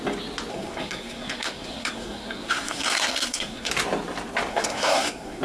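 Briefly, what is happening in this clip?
Packaging rustled and crinkled as a tteokbokki kit is unpacked.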